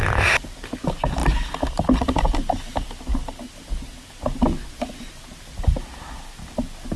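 A puppy's paws and claws tapping and thumping irregularly on a hardwood floor as it scampers about, after about a second of rustling handling noise.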